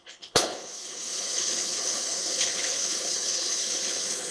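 Gas torch being lit: a few light clicks, then a sharp pop as the gas catches, followed by a steady high hissing of the flame. About a second before the end the hiss drops to a lower, quieter hiss.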